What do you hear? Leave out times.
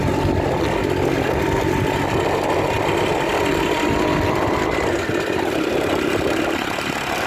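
Motorcycle engine running as the bike rides along.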